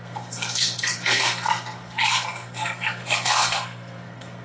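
Foil wrapper of a trading card pack being torn open and peeled off the cards, crinkling in a series of short crackles that stop about four seconds in.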